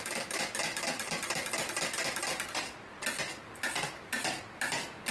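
Wire balloon whisk clicking against a stainless-steel bowl while mixing vanilla crème anglaise into whipped cream. The strokes come fast at first, then settle to about three a second.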